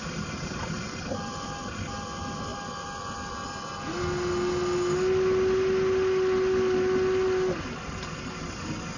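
Radio-controlled Huina excavator's electric motors and gearboxes whining steadily as it works. A louder steady tone comes in just before the middle and holds for almost four seconds before cutting off.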